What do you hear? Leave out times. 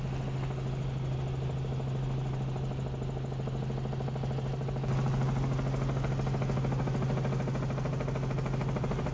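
Helicopter engine and rotor noise heard from inside the cabin in flight: a loud, steady drone with a strong low hum.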